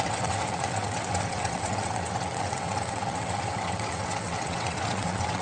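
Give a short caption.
Drag-racing dragster engines idling and running at the starting line, a loud steady rumble.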